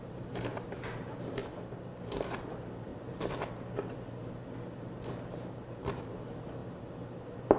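Chef's knife slicing a halved red chili pepper into thin strips on a plastic cutting board: soft, irregular taps of the blade through the pepper onto the board.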